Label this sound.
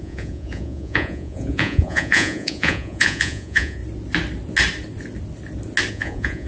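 fingers tapping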